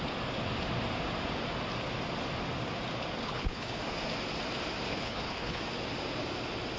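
Heavy rain pouring steadily outside, a dense even hiss of rainfall. A single sharp click cuts through it about three seconds in.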